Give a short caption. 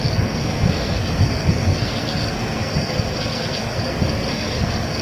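Crickets chirping in a steady pulsing chorus, over a low rumble that swells and fades.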